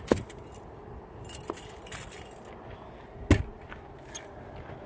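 Gear being handled and set down: scattered clicks and knocks, with one heavier thud about three and a half seconds in.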